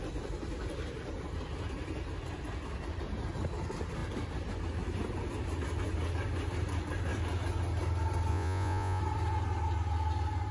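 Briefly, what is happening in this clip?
A train running past with a steady, loud rumble of engines and rolling wheels.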